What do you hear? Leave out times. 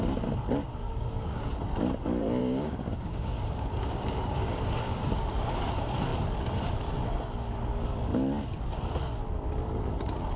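KTM 300 XC-W two-stroke single-cylinder dirt bike engine revving up and down under riding, with heavy wind rush on the helmet-mounted microphone.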